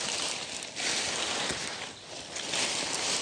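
Lablab bean vines and leaves rustling as they are pulled and dragged down from a trellis by hand, in about four surges.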